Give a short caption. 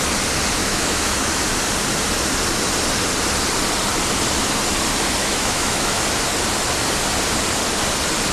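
Steady rushing roar of the Düden River's upper waterfall.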